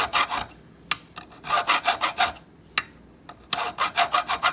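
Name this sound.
file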